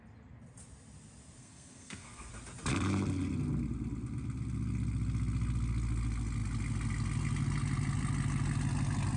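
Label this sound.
car engine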